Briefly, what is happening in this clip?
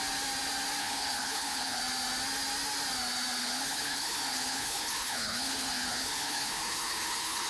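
FPV drone's motors and propellers whining loudly.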